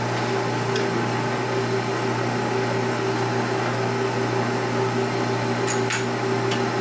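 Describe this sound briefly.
Wood lathe running slowly while a Forstner bit bores into a pepper mill blank.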